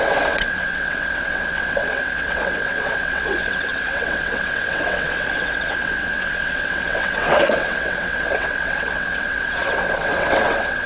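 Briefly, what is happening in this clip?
Frog chorus.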